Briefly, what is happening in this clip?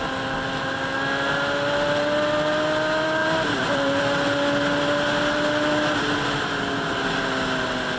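Inline-four sportbike engine under way, its pitch climbing as it accelerates.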